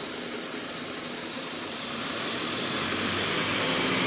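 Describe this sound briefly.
Articulated Scania K320UA bus pulling away and driving past close by.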